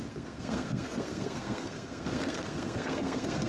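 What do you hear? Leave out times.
Wind rushing over the microphone, mixed with the rattle and knocks of a Niner mountain bike on 29-inch wheels bouncing fast over a rocky, broken singletrack descent.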